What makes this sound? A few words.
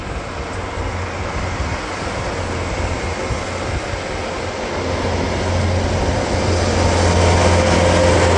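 skid steer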